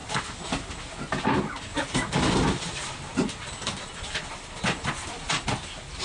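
Flattened cardboard being handled and pressed down on a concrete floor: irregular scrapes, rustles and light taps, with a busier run of scuffing about one and a half to two and a half seconds in.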